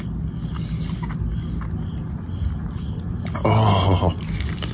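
Sour popping candy crackling and being chewed in the mouth: faint scattered clicks and mouth sounds over a steady low hum, with a brief voiced groan about three and a half seconds in.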